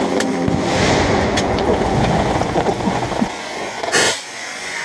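A rifle shot about four seconds in, the loudest sound here, with a couple of lighter sharp clicks earlier on.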